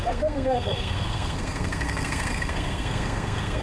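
Wind rushing over a helmet-mounted microphone and road noise from a motorcycle riding in traffic, a dense steady rumble, with a man's voice briefly under it early on and again near the end.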